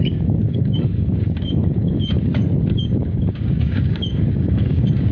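Wind buffeting the microphone while moving along a road, a loud steady rumble, with short high chirps repeating irregularly about every half second and faint clicks.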